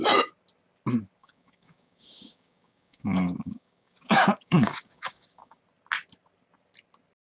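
A man eating at the table: several short voiced grunts or throat-clearing sounds with his mouth full, chewing, and a few small clicks of chopsticks against the bento tray near the end.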